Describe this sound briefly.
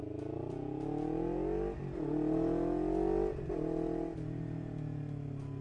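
Kawasaki Ninja 250 FI parallel-twin motorcycle engine accelerating through the gears, recorded on the bike.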